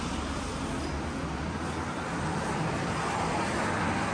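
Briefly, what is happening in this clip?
A road vehicle passing on the street.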